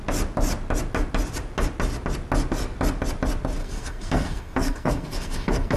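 Chalk writing on a blackboard: a quick, irregular run of short taps and scratches as characters are stroked out.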